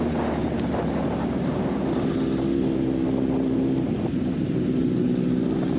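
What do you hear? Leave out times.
Kawasaki Z800's inline-four engine under way, pulling through the gears.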